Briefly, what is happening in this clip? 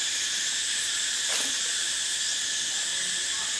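Steady chorus of insects: a continuous high-pitched drone at several pitches, unbroken throughout.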